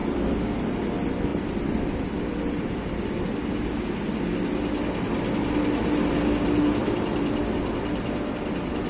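Steady drone of a large ship under way: a constant low rumble and faint machinery hum under an even rushing noise, with no distinct events.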